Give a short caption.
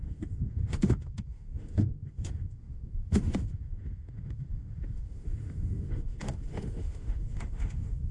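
Irregular sharp clicks, knocks and rattles as a walleye is handled on the boat deck and put into the live well, over a steady low rumble.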